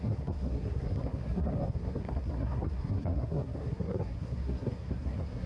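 Wind buffeting the microphone on the deck of a moving tour boat, in gusts over a steady low rumble of the boat's engine and water rushing past the hull.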